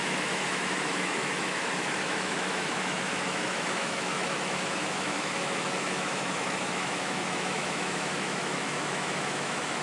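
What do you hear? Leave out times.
Wood sawdust pellet line running: vertical centrifugal pellet mills and belt conveyors making a steady, loud mechanical noise with a constant low hum.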